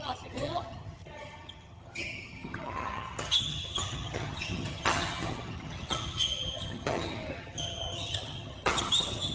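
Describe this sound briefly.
Badminton doubles rally in a large hall: repeated sharp cracks of rackets striking the shuttlecock, irregularly spaced, with players' voices in the background.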